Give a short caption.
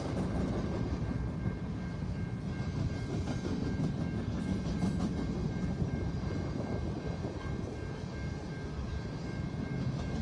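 Freight train's covered hopper cars rolling past: a steady rumble of steel wheels on rail with clacking over the rail joints and a steady high ringing tone.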